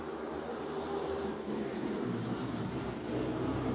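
Several speedway bikes racing together, their single-cylinder engines making a steady, overlapping mix of engine notes that grows slightly louder toward the end.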